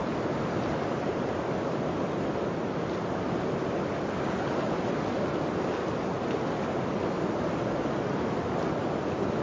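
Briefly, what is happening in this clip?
Mountain river running fast: a steady, even rush of water with no break or change.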